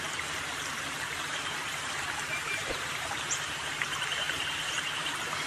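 Steady sound of running water, like a flowing stream.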